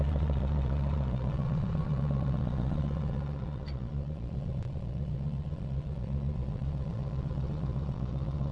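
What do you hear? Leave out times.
Volkswagen Karmann Ghia's air-cooled flat-four engine idling steadily.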